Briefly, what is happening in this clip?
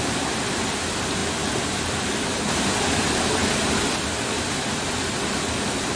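A waterfall pouring into a rock pool.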